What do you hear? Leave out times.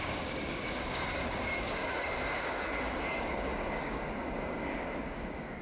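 Airbus A319 twin-engine jet airliner at takeoff thrust, rolling down the runway and climbing out.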